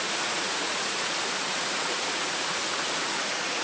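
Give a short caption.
Steady, even rush of a small woodland waterfall, its water running low and spilling over rock ledges into pools.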